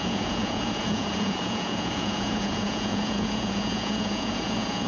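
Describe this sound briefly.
Bandsaw running steadily at full speed with a high whine while the camera's metal strap lug is held against the blade to cut it off.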